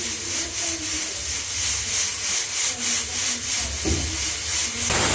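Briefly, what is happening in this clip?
Pressure cooker under steam: a hiss from the weight valve that grows and pulses as pressure builds.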